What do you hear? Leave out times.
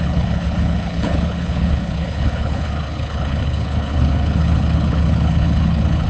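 Diesel farm tractor engine running steadily while it works through a flooded rice paddy.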